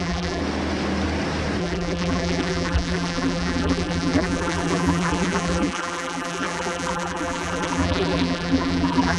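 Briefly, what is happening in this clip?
A boat's engine running steadily with a constant low hum, under loud wind and water noise.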